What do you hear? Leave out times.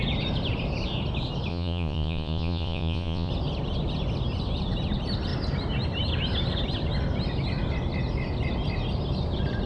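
A dense chorus of many small bird chirps and calls over a steady background hiss.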